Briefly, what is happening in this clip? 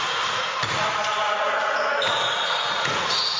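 A basketball being dribbled on a hardwood gym floor, the bounces ringing through a large hall, with players' voices calling out.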